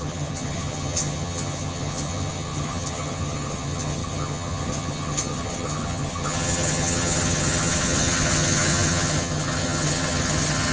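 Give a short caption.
Diesel-electric locomotive and its passenger coaches passing.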